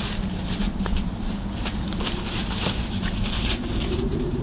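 Dry fallen leaves rustling and crunching underfoot in quick, irregular crackles, as puppies and a person move through leaf litter on grass.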